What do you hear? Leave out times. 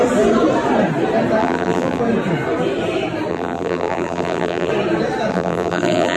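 Many people talking at once: continuous, overlapping crowd chatter with no single voice standing out.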